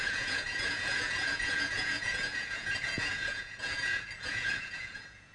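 Bullock carts galloping along a dirt road, heard on an old film soundtrack: a steady jingling, squealing clatter that fades away in the last second or so.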